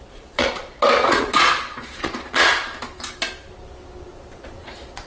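Plastic food processor parts knocking and clicking as the lid is fitted and the feed-tube pusher set in place: several short clatters in the first three and a half seconds, then only faint room tone.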